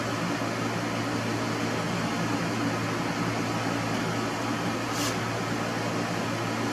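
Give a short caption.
A steady machine hum with a hiss behind it, and a couple of faint clicks.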